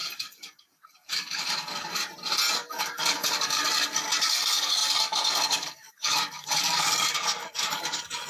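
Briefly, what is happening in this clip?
Hand-pushed poultry litter raking machine scraping as it is dragged through the shed floor's litter, in stretches.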